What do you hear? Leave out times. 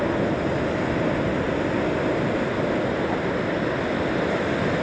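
Rough-sea surf breaking continuously, a steady rushing noise of waves.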